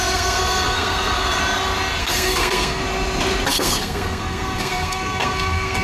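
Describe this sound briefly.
Rice cake popping machine running: the electric motor and hydraulic pump give a steady hum, broken by several sharp mechanical clicks and knocks.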